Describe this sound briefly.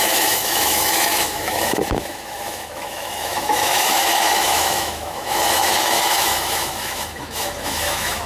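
Water pouring from a plastic bottle into a steel saucepan in a few long pours.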